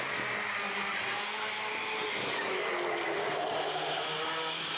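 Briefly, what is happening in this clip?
Several race cars' engines revving up and down as they lap a short oval, with tyres skidding and squealing through the corners.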